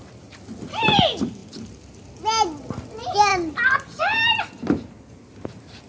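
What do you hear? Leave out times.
Young children's voices: a run of short, high-pitched calls and shouts, about six of them with pauses between, while playing.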